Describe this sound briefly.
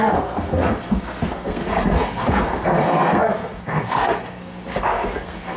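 Two Doberman dogs play-fighting, making a run of short, irregular dog noises.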